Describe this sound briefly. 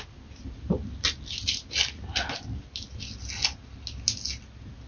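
Garlic cloves being peeled by hand with a small knife: the dry, papery skins crackle and tear in many faint, short, irregular crackles.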